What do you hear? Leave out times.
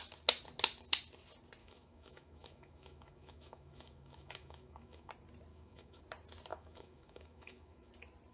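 Crinkling and rustling of a foil-lined loose leaf chewing tobacco pouch as a pinch is pulled out and the bag is handled.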